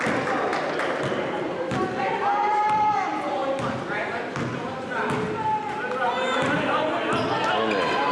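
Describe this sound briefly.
A basketball dribbled on a gym floor, with repeated bounces and thuds, under a constant mix of indistinct voices from players and spectators echoing in the gym.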